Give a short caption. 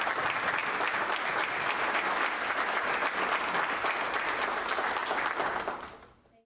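Audience applauding.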